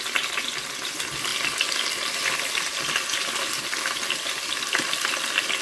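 Chicken leg quarters frying in oil in a frying pan: a steady sizzling hiss with many small crackles and pops.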